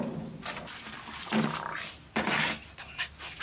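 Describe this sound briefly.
Cleaver scraping the scales off a giant snakehead fish on a wooden chopping board.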